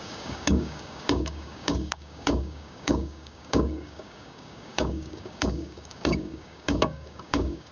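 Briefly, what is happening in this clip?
Ontario RTAK II, a large fixed-blade knife, chopping into a fallen log.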